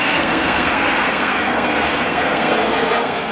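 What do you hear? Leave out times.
Boeing 737 twin turbofan jet engines on final approach, passing overhead.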